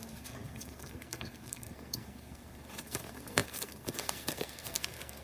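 Cat eating scraps in a cardboard pizza box: faint scattered clicks of chewing and licking mixed with crinkling of the cardboard, getting busier about three seconds in.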